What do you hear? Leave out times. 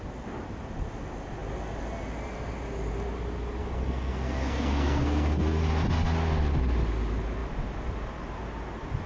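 Two vehicles passing one after the other.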